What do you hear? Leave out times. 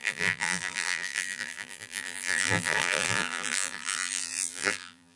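Clear plastic blister of a Hot Wheels blister card being pried and peeled away from the cardboard.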